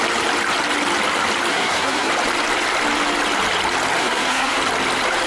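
Waterfall: a steady rush of falling water splashing into a pool, with faint low held tones underneath.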